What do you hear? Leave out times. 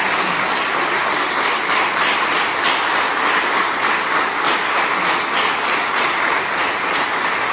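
A brief hush as the choir's final chord dies away.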